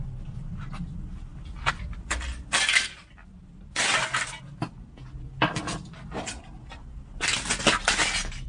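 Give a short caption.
Broken plastic parts of a smashed DJI FPV drone, its goggles and motion controller clattering and clinking: scattered clicks and knocks as pieces are moved and dropped onto the pile.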